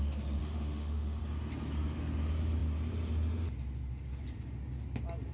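Heavy diesel truck engine running close by, a steady low rumble that eases off about three and a half seconds in. A couple of light metal clinks come near the end.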